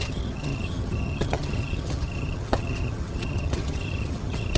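A cricket chirping steadily, about two short chirps a second, with a few faint clicks.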